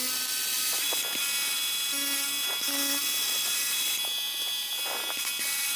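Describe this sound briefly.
Milling machine spindle running as an end mill faces off the tops of two cast model steam engine cylinders in a vise. The motor whine is steady and high.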